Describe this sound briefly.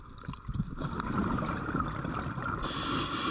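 Scuba diver breathing underwater through a regulator.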